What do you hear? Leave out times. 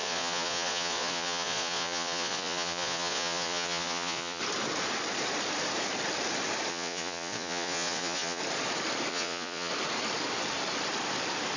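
Rapids of a fast-flowing river rushing steadily.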